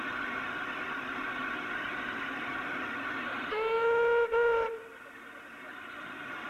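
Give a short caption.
Hunslet J94 0-6-0 saddle tank steam locomotive: a steady hiss of steam.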